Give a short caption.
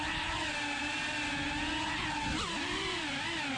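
FPV quadcopter's electric motors and propellers whining, the pitch rising and falling with the throttle.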